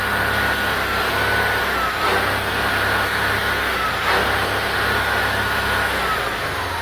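MAN 19.464 truck's diesel engine running at raised revs with a steady high whine over its low hum. The whine dips briefly twice, and near the end it falls away as the revs drop back toward idle.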